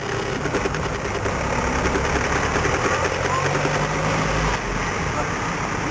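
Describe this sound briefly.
People's voices talking over the steady hum of a running engine.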